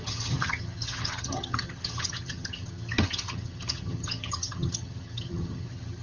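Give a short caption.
A hand squishing and kneading raw chicken pieces in a wet yogurt-and-spice marinade: faint, irregular wet squelches and small clicks, over a low steady hum.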